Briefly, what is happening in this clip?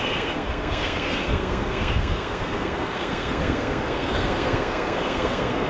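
Wind buffeting the microphone over small surf washing up a sandy beach, a steady rushing noise with gusty low rumble.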